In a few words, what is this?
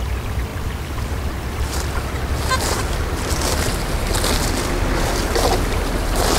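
grass swishing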